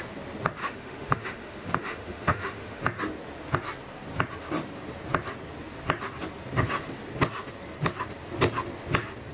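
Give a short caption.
Kitchen knife slicing tempeh into thin sticks on a wooden cutting board: irregular taps as the blade strikes the board.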